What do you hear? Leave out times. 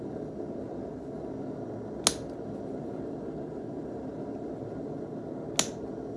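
Hand hammer striking a square-pointed rebar punch on a steel wire fork handle lying on an anvil.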